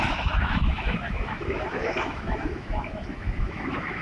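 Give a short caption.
Choppy sea waves slapping and surging against a stone seawall, with wind buffeting the microphone.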